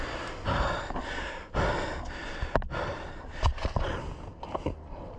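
A person breathing hard and panting close to the microphone, with heavy breaths about once a second: an exhausted rider catching his breath.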